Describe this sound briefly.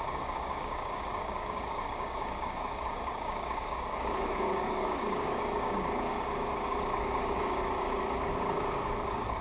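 Steady engine idling hum.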